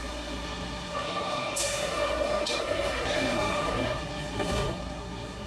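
Steady rumble of a Kyoto Municipal Subway Tozai Line car running, heard inside the car. About half a second in, a flat high-pitched whine with overtones sets in and holds for about three seconds, with a few sharp clicks and a louder knock near the end.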